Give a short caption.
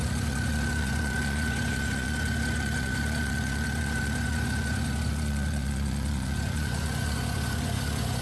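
BMW 335i's turbocharged inline-six engine idling steadily, with a steady high-pitched whine over the low engine hum.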